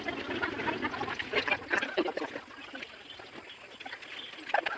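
A hand screwdriver driving a wood screw into a round wooden lazy Susan board, with faint creaking and scraping of the screw turning in the wood and a couple of sharper clicks near the end.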